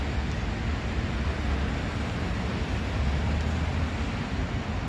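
A distant diesel locomotive approaching on the main line, heard as a steady low rumble.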